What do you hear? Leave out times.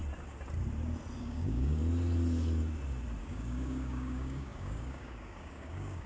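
Street traffic.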